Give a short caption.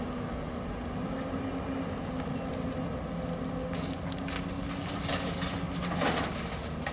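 Hyundai 210LC crawler excavator's diesel engine running steadily with a constant hum. Several sudden clattering crashes of rock and soil hit the steel dump-truck bed.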